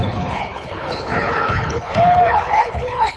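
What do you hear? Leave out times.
Basketball game sounds in a gym: a basketball bouncing on the hardwood court in repeated thuds, with spectators' voices shouting over the play.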